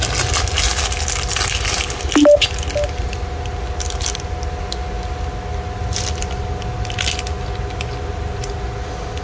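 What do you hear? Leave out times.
Handling noise from hands working with small parts.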